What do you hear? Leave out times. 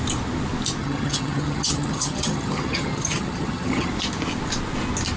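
Close-miked eating sounds of rice and chicken curry eaten by hand: wet mouth clicks and smacks while chewing, coming irregularly.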